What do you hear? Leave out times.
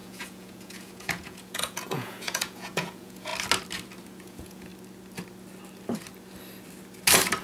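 Scattered clicks and knocks of hard plastic as the battery is pulled out of a DJI Phantom 2 Vision quadcopter and the drone's shell is handled.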